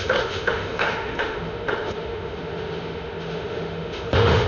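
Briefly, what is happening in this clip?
Table tennis rally.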